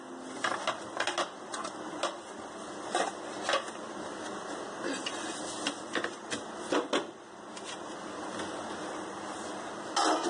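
Ceramic plate and metal baking tin clinking and knocking as the tin is turned out upside down onto the plate to release the cake. A quick burst of knocks and rustling near the end is the loudest moment.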